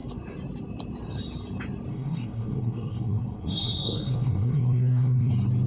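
Steady high trill of crickets, joined about halfway through by a low steady hum that grows louder. Faint rustles come from cotton suit fabric being unfolded.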